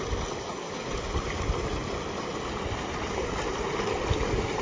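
Water gushing from a 5-inch tubewell discharge pipe and splashing into a concrete tank: a steady rush of falling water from a 10 HP solar-powered pump on its first test run.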